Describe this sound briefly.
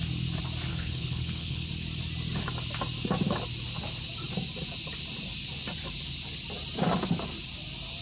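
Steady high-pitched hiss of background ambience.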